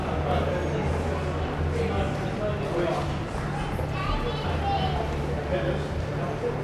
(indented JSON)
{
  "title": "neoscenes: tunnel under George Street",
  "date": "2009-11-27 05:35:00",
  "latitude": "-33.88",
  "longitude": "151.20",
  "altitude": "25",
  "timezone": "Australia/NSW"
}